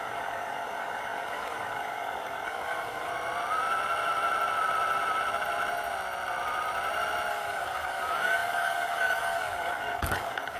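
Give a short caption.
RC crawler truck's electric motor and gear drivetrain whining, heard from a camera mounted on the truck, the pitch rising and falling with the throttle.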